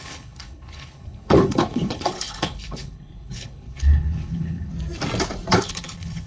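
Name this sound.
metal tubes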